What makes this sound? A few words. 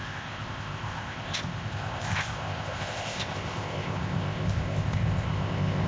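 tractor engine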